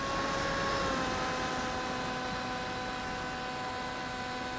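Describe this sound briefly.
Electric motor and propeller of a Typhoon 430 mini flying wing, heard from a camera on the plane. After a couple of loud noise bursts.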